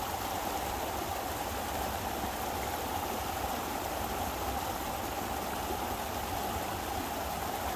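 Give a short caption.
Pond water rushing steadily out through a breach opened in a beaver dam, a small torrent pouring over the sticks and mud as the beaver pond drains.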